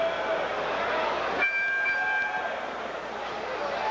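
Arena crowd noise from a boxing audience. About one and a half seconds in, the crowd noise drops away and the round signal sounds as two steady high tones lasting about a second, marking the start of the next round.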